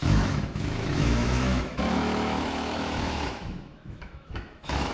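Cordless impact driver running in two long runs, driving screws up into a ribbed steel ceiling panel, then a few short bursts near the end as the screw is snugged down.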